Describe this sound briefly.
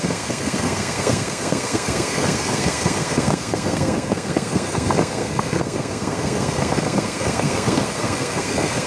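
CNC milling machine with a FANUC control running at low speed.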